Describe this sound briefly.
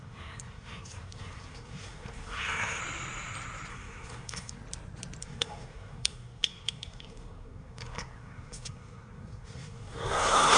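Film soundtrack.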